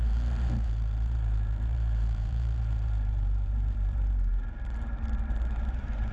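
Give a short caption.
Yamaha Grizzly ATV engine running under throttle as the quad churns through mud.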